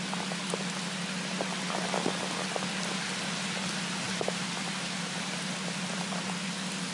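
Steady rain hissing in the forest, with scattered individual drops ticking close by, over a faint steady low hum.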